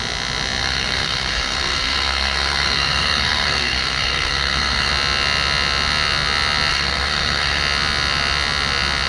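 Lindsay PalmControl pneumatic air graver running with a steady high buzz, its rapidly hammering tip cutting fine shading lines into a metal plate.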